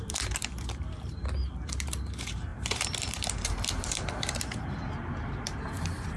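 Small packet of sour Pop Rocks candy being worked open by hand: irregular crinkling and sharp crackles of the wrapper as it resists tearing.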